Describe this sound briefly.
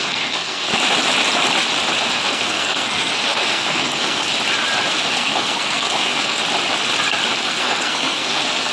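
Steady rain falling on leaves, an even hiss with a few sharp drip ticks.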